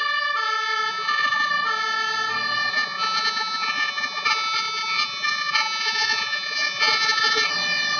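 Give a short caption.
German emergency-vehicle two-tone sirens (Martinshorn) sounding continuously, with more than one horn overlapping at different pitches.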